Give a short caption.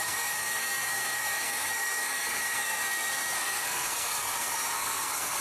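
Handheld hair dryer blowing with a steady rush of air and a thin whine.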